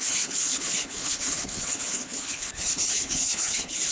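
A one-inch iron flat chisel being rubbed back and forth on a sharpening stone: a steady scraping of steel on stone, repeated stroke after stroke.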